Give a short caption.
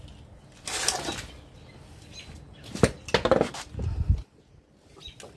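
Handling noises from an old front strut assembly with its coil spring and hand tools on concrete: a short click, a scraping rustle.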